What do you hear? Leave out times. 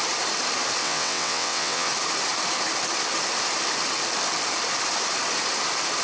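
Steady rush of stream water spilling over a low weir, an even hiss with no change in level.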